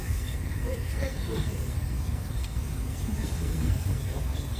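Outdoor ambience: a steady low rumble, faint distant voices and a few short high bird chirps.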